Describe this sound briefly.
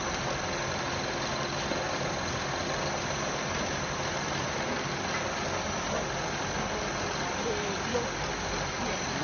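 Multi-layer belt dryer for puffed snacks running with its chain-driven conveyors: a steady machinery noise with a few steady high-pitched whine tones over it.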